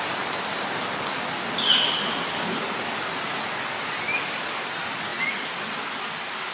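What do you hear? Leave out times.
Insects droning steadily at a high pitch.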